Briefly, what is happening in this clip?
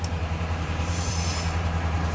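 Two TasRail diesel locomotives, 2054 and 2051, hauling loaded coal wagons: a steady low engine drone that grows louder as the train approaches.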